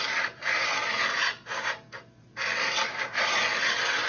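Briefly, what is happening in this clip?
Diamond paddle hone filed in quick back-and-forth strokes along the steel blade of a guillotine paper cutter, sharpening the edge in place.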